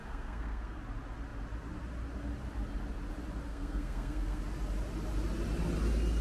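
City street traffic: road vehicles running past with a steady low rumble, growing louder near the end as a vehicle passes close.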